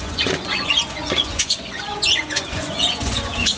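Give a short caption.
A flock of budgerigars chattering, with many short overlapping chirps and warbles throughout, and now and then the flutter of wings.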